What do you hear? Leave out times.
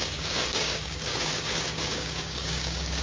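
Plastic packaging rustling and crinkling as the solar panel's accessories are taken out.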